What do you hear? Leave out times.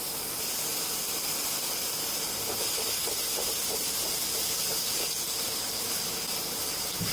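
Mushroom slices sizzling hard in olive oil in a very hot nonstick pan, a steady hiss.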